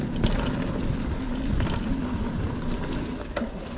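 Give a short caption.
Mountain bike rolling over a dirt trail and jumps.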